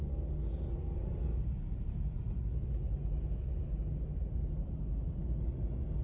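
Steady low rumble of a car's engine and road noise while driving, heard inside the cabin.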